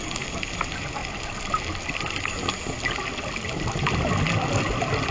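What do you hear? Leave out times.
Underwater reef sound picked up by a diver's camera: a steady rushing water noise over a low rumble, with scattered sharp clicks throughout.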